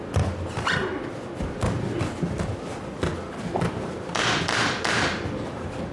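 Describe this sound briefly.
Boxing gloves landing in an exchange of punches: scattered sharp thuds.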